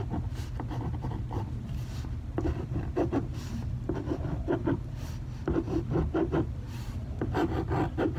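A marker scribbling on paper while colouring in a drawing: faint, in short groups of quick strokes, mostly from about two and a half seconds in.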